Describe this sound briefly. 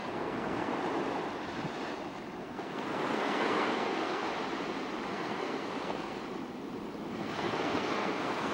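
Sea waves breaking and washing on a shore.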